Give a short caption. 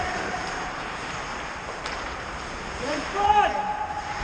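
Ice hockey game heard from the players' bench: a steady rink din broken by sharp cracks and thuds of sticks, puck and boards, with players' indistinct shouts.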